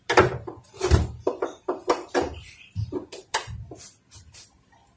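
Irregular handling knocks and taps of hands working at the underside of a homemade plywood table saw and its mounted circular saw, louder in the first half and fainter after about three seconds.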